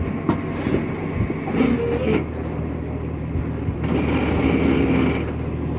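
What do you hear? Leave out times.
Jeep Wrangler Unlimited engine running at low speed as it crawls over sand and rock, with a few sharp knocks and crunches from the tyres on the stones.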